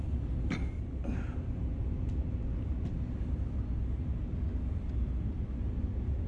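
Steady low hum of the reactive ion etcher's vacuum pump running, with a single sharp clunk about half a second in as the etch chamber's lid is shut.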